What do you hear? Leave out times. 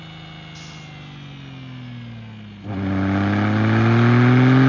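Porsche Boxster race car's engine on a chassis dynamometer during a dyno run.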